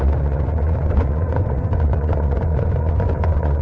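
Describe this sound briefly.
ATV engine running at a steady speed under way, loud and close, its note holding level without revving up or down.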